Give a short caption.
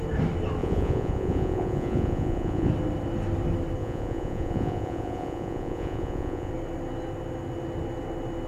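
Cabin running sound of a Joshin Electric Railway 700 series train (ex-JR 107 series) with MT54 traction motors, heard from inside a carriage.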